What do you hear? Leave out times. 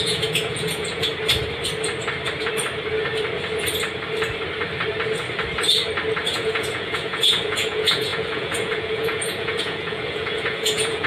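Eating sounds: many small clicks of chewing and food being handled, over a steady droning hum.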